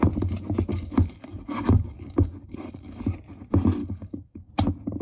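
Spoon stirring sticky borax slime in a plastic mixing bowl, knocking and scraping against the bowl's sides in irregular strokes, about two a second. It stops abruptly near the end.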